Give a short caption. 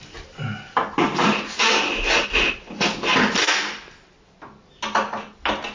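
Cordless drill-driver with a PZ2 screwdriver bit driving screws in three short runs.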